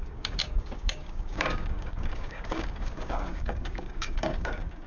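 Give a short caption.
Scattered metallic clicks and knocks as an aluminium angle frame is handled and fitted onto a boat's stainless-steel arch, over a steady low wind rumble on the microphone.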